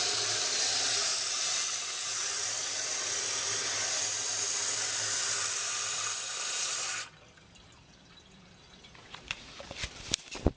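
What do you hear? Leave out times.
A 2000 Toto Carusoe toilet flushing and refilling.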